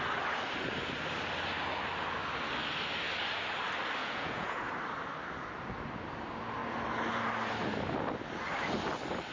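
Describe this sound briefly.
Road traffic going past close by: cars driving by one after another, engine and tyre noise swelling and fading with each pass.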